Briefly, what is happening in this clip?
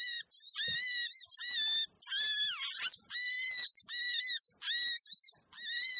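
Sunbirds calling in a busy, agitated burst: rapid high chirps and chattering phrases follow one another almost without a break. This is a sunbird lure call, played to draw wild sunbirds in.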